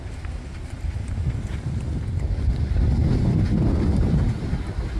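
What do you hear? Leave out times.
A horse's hooves beating on sandy arena footing at a trot, under wind rumbling on the microphone.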